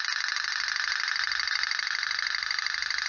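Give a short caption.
Tin pop-pop (otok-otok) toy steam boat running on water: the wick-heated boiler's metal diaphragm pops in a rapid, steady ticking, the sign that the boiler is hot and pushing the boat along.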